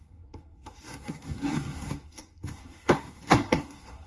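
Knife slicing the packing tape on a cardboard box with a scraping, rubbing sound. About three seconds in come three sharp loud rips as the cardboard flaps are pulled open.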